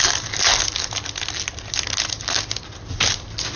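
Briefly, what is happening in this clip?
Foil wrapper of a Topps Chrome baseball card pack crinkling and tearing as it is ripped open by hand.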